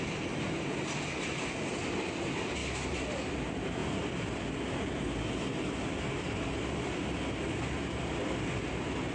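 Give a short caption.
R160A subway train running at speed through a tunnel, heard from inside the car: a steady rumble and hiss of wheels on rail.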